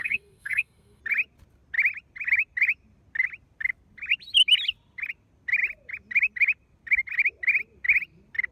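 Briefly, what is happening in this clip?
Black-crested bulbul calling.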